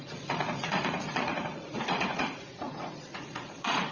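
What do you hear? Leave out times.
A wooden spatula and a steel spoon scraping and pressing a flatbread around a non-stick frying pan, spreading oil over it in a run of quick scrapes.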